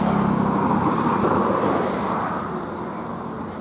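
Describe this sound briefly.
Highway traffic dominated by heavy diesel lorries driving past: a steady engine drone and tyre noise, with the pitch gliding as vehicles pass.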